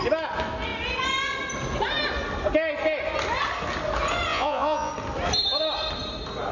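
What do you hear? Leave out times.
Basketball bouncing on a hardwood gym floor during play, with players' and spectators' voices and shouts echoing through the gym.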